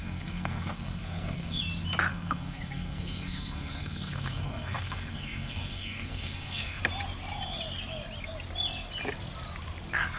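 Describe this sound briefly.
Outdoor insect chorus: a steady high trill pulsing evenly, with scattered short bird chirps and a few sharp clicks.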